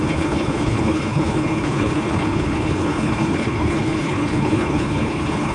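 Goodman gas furnace running with a steady hum and one faint steady tone, during its ignition sequence while the newly installed igniter heats up before the burners light.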